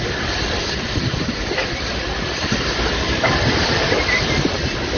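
Narrow-gauge Garratt steam locomotive (ex-South African Railways NGG16 No. 87) getting under way: steady steam hissing with a few knocks from the engine.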